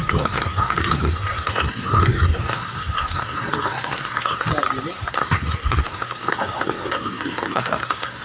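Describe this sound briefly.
Outdoor ambience: faint background voices under a steady high-pitched drone, with scattered short clicks throughout.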